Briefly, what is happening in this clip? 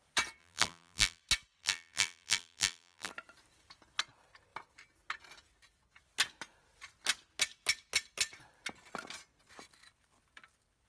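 A metal tool tapping and clinking against the furnace's steel tube. There are scattered single clinks.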